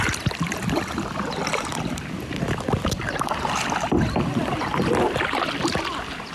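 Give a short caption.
Double-bladed kayak paddle strokes.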